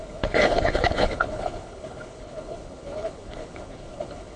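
A stream's rushing and gurgling, muffled as heard by a waterproof camera dipped under the water. A cluster of splashes and knocks comes in the first second and a half, then a quieter, steady gurgle.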